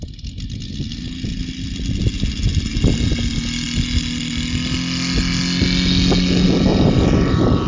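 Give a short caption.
The three-cylinder four-stroke radial petrol engine (Saito FG-84 R3) of a large model AT-6 Texan is throttled up for the takeoff run across grass, its note rising and growing louder.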